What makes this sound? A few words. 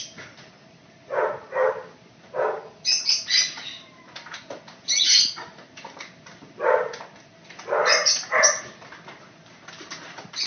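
puppy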